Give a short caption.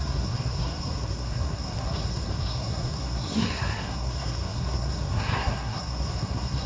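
Steady high-pitched insect chirring.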